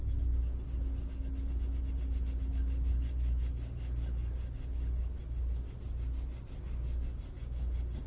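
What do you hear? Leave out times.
A metal soft-tissue scraping tool (instrument-assisted soft tissue work) dragged in repeated strokes over the skin of the neck and upper shoulder, a rasping rub.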